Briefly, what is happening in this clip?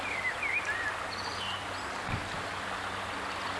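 River water running steadily past a gravel bank, with small birds chirping now and then.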